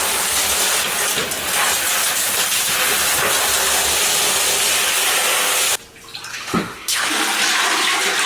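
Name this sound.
shower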